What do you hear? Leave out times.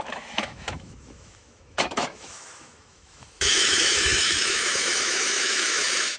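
Camp cooking gear being handled: scattered clicks, knocks and clatter of metal and plastic.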